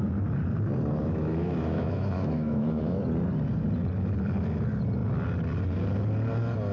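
Several sidecar motocross outfits racing together, their big four-stroke engines of up to 1000 cc revving up and down over a steady loud drone.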